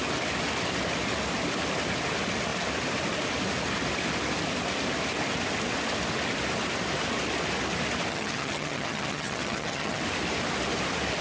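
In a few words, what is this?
stream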